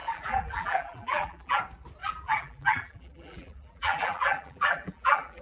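American Bully dogs barking repeatedly: a run of sharp barks, a short lull about three seconds in, then another quick run of barks.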